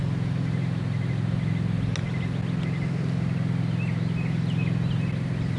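A single crisp click of a wedge striking a golf ball on a short chip shot, about two seconds in, over a steady low hum.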